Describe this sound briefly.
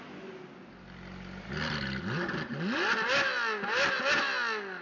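Novitec Rosso-exhausted Ferrari 458 Italia's V8 revving and accelerating hard several times. The engine pitch climbs in repeated pulls.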